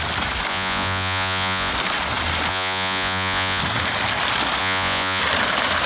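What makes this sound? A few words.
water spout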